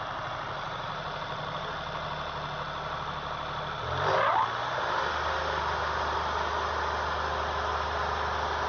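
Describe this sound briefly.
Wood-Mizer LT40 portable band sawmill running steadily, its engine under load as the band blade cuts lengthwise through a walnut log.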